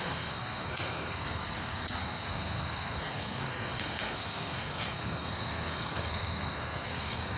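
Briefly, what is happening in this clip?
Machete chopping wooden stakes.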